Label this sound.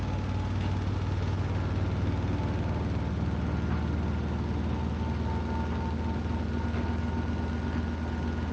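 washing machine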